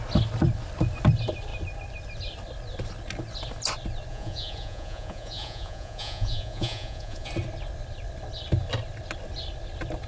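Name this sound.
barn owl chick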